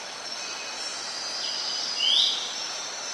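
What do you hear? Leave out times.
Bornean rainforest ambience: a steady high-pitched insect drone with scattered short bird calls. The mix changes abruptly a few times.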